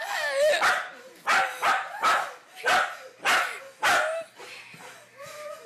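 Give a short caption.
A young woman screaming with excitement.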